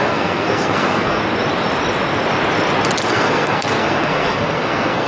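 Steady outdoor background hiss with a few sharp metallic clicks between two and a half and three and a half seconds in, fitting a carabiner gate snapping as the rope is clipped into a quickdraw. A short breathy hiss comes near the end.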